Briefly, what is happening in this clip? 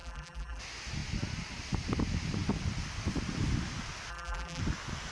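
Wind buffeting the microphone in uneven gusts, over a steady rushing hiss from a fast mountain stream.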